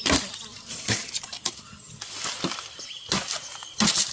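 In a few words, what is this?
sugarcane chopping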